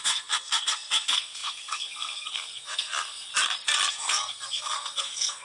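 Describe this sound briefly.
Peruvian pelican colony sounds: short clicking calls in quick, irregular succession.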